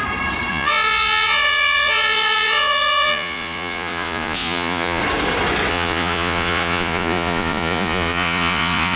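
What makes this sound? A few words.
fire engine siren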